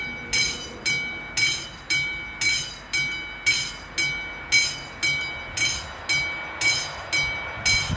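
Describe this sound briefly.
Level-crossing warning bell.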